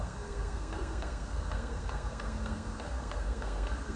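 Computer mouse scroll wheel clicking as a page is scrolled: a run of light ticks, about three to four a second, starting about a second in, over a faint low hum.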